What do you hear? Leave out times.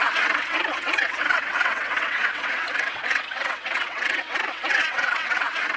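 Northern gannet colony: many gannets calling at once, a dense din of overlapping short calls with no break.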